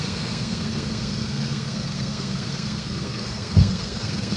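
Low, steady engine-like rumble, with one short thump near the end.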